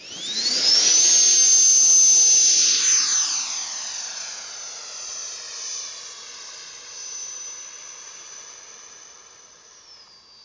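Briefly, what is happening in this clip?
Radio-controlled EL-39 model jet making a pass.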